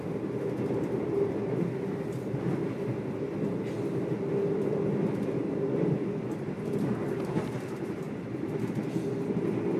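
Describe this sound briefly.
Passenger train running at speed, heard from on board: a steady rumble of the wheels on the rails, with faint clicks.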